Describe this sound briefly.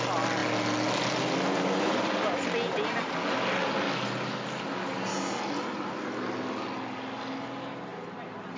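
NASCAR stock car V8 engines running loudly on pit road, their pitch rising and falling as cars move.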